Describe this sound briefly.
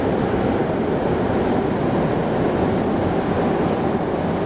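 Rubber-tyred MR-73 metro car running through the tunnel, heard from inside the car as a loud, steady rushing noise.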